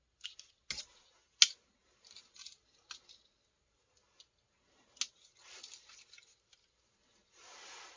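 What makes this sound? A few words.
pocket knife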